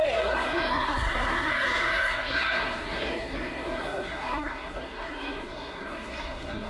refrath, mohnweg, waldorf schule, vor schulbeginn
soundmap: refrath/ nrw
schuleingang, morgens, schritte, stimmen, em sirenen, ball hüpfer, schlüsseklingeln, die schulklingel
project: social ambiences/ listen to the people - in & outdoor nearfield recordings